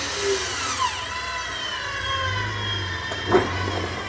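Front-bumper winch whining under load as it pulls the Jeep up the rocks, a high whine of several tones that slowly sag in pitch, with the engine running underneath. A single sharp knock comes about three and a half seconds in.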